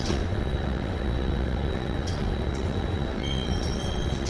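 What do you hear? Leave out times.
SMRT Circle Line C830 metro train running, heard from inside the carriage. There is a steady rumble of wheels on rail under a constant high whine, with a few brief faint wheel squeals and occasional light ticks.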